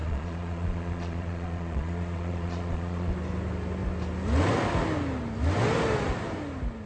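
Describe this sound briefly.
Nissan VG30i 3.0-litre V6 with throttle-body injection idling steadily.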